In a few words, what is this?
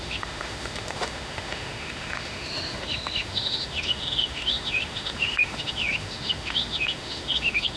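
bird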